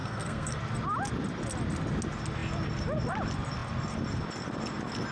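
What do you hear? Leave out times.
Small terriers barking and yipping in short, scattered calls, with people talking in the background.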